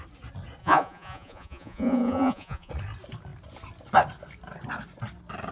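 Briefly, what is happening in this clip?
Dogs growling and barking at each other in a brief squabble.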